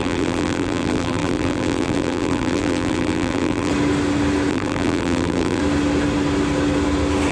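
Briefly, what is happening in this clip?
Aluminium-melting pit furnace running with a steady, loud drone from its forced-air flame.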